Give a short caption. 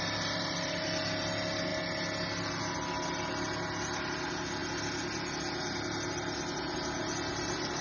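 CNC bridge saw cutting a stone slab with its water-cooled diamond blade: the spindle motor and blade give a steady, even hum and grind.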